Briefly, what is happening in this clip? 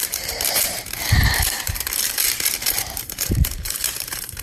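3x3 speed cube being turned quickly by hand.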